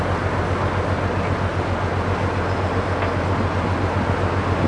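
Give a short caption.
Steady low drone of the cruise ship Seven Seas Voyager's machinery as the ship manoeuvres in close to the quay, unchanging throughout.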